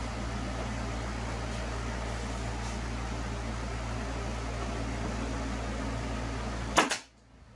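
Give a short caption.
Steady low mechanical hum of a running machine, such as a fan.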